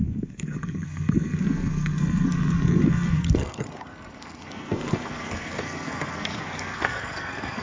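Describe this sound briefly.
Underwater sound picked up by a phone's microphone below the surface: a muffled low drone and water gurgling.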